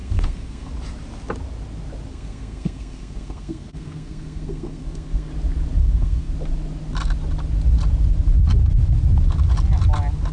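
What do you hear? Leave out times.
Outdoor boat ambience on open water: wind rumbling on the microphone.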